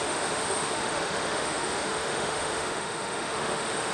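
Jet engine noise from an approaching Boeing 747-400: a steady, even rush with no distinct events. A thin high-pitched tone sits steadily on top.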